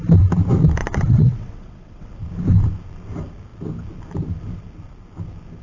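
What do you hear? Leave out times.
Dull knocks and a short clattering rattle from someone moving about aboard a small fishing boat.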